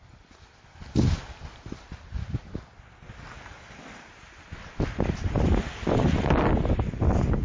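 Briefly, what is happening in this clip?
Wind gusting over the microphone in uneven bursts, over the wash of small waves breaking on a shingle beach.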